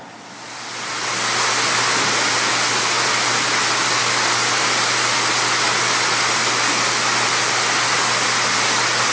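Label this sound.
fountain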